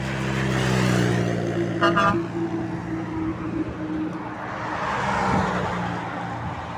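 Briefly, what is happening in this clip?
Motorway traffic passing: motorcycles, cars and lorries go by one after another, their engine and tyre noise swelling and fading several times.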